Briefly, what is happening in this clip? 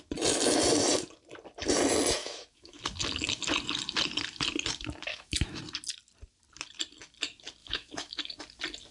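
Close-miked eating sounds.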